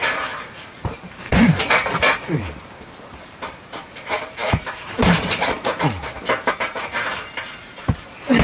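Heavy punching bag kicked three times, about every three and a half seconds. Each kick lands as a sharp thud, followed by a brief sound falling in pitch.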